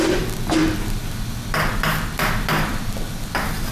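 Writing on a board: about six sharp taps at irregular intervals.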